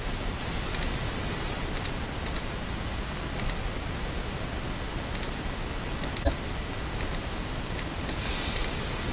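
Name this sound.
computer mouse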